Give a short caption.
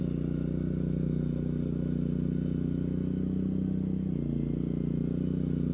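Boxer 320 mini skid steer's engine running steadily as the machine works the dirt, with a few brief dips in its note.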